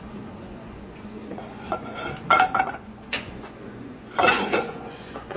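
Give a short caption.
Metal pans clanking against the grates of a gas range as a stainless saucepan and a frying pan are handled and set down.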